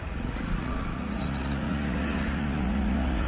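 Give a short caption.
Small motorcycle engine running at low road speed, its pitch stepping up and down with the throttle and growing slightly louder, over a steady low rumble.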